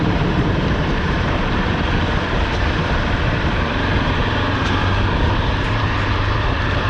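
Motorcycle engine running steadily as the bike rides a dirt track, with heavy wind and rain noise over the microphone.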